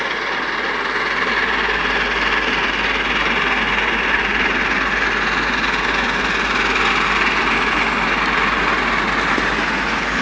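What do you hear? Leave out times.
Peppercorn A1 Pacific steam locomotive 60163 Tornado approaching with a passenger train, its running noise and exhaust growing steadily louder.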